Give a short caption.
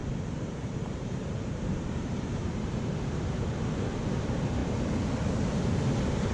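Waterfall.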